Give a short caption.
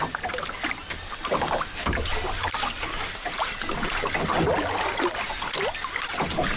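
Water lapping and splashing unevenly against the hull of a small fishing boat at sea, with scattered short knocks and clicks.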